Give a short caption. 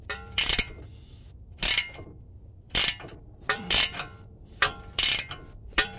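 Hand ratchet wrench clicking on each back-stroke as a stubborn locking nut (no cotter pin) is slowly worked off.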